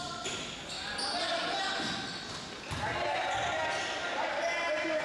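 A basketball game in an echoing gym: the ball bouncing on the court among players running, with players and spectators shouting short calls.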